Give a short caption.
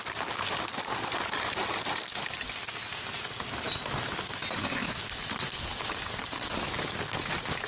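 Chicken pieces deep-frying in a wok of hot oil, crackling with dense small pops.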